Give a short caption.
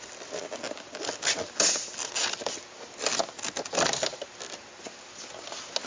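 Plastic center tail fairing of a Kawasaki Ninja ZX6R being pried and worked free of its slide tabs by hand.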